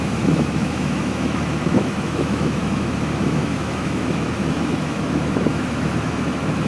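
Boat's engine running steadily while under way, with wind buffeting the microphone.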